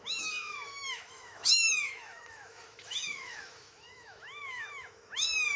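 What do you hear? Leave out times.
Very young kittens, their eyes just opening, mewing over and over: about twenty short, high, thin cries that rise and fall in pitch, sometimes overlapping.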